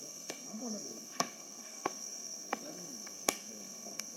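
Steady high-pitched insect drone, with a few sharp clicks scattered through it and faint voices underneath.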